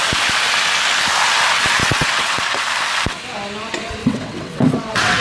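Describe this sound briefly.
Onions and whole spices frying in mustard oil in a metal wok, with a metal spatula scraping and knocking as they are stirred.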